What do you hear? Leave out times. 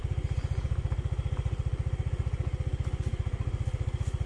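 Motorbike running as it rides downhill over a rough dirt track, a steady low rumble with occasional knocks and rattles from the bumpy ground.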